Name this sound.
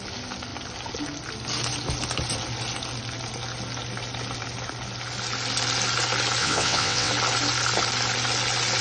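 frying food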